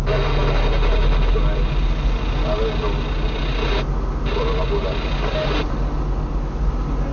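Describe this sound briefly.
Steady low rumble of a car's engine and tyres heard from inside the cabin while driving slowly along a city street.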